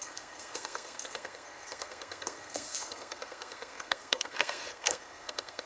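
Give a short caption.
Light taps and clicks of a cat batting a small toy ball across a tile floor.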